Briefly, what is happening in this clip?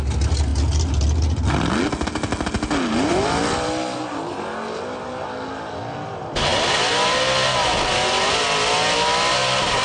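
Drag race car engine revving hard over several short cuts, its pitch climbing and dropping again and again. The last part is a full-throttle run.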